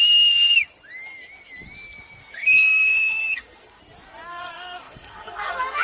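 Three long, steady whistle blasts from cheering spectators. The first ends just under a second in, the others come at about 1 s and 3 s. Shouts of encouragement follow in the last couple of seconds.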